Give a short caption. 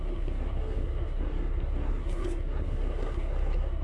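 Fishing boat's engine running steadily, a low rumble with a steady hum over wind and water.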